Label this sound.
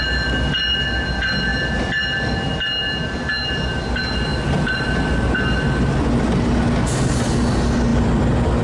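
train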